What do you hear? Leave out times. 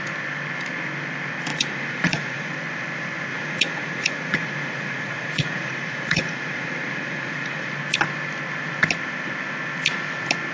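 Computer mouse buttons clicking at irregular intervals, single clicks and quick double clicks, over a steady low hiss and hum of the recording setup.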